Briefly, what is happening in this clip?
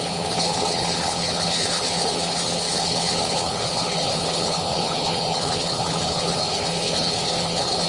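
An electric motor running steadily with a hum.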